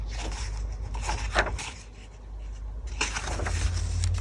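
Pages of an old hardcover book being turned by hand: a few short paper rustles and swishes, the longest a little after three seconds in.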